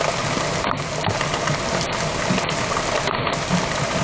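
Steady rain falling, picked up by a trail camera's microphone as an even hiss, with a few sharp ticks.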